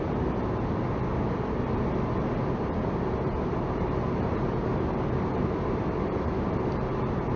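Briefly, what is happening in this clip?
Steady road noise heard from inside a moving car's cabin: tyre and engine noise with a faint steady hum.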